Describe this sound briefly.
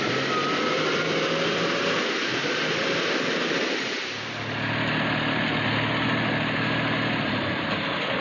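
Diesel engines running steadily.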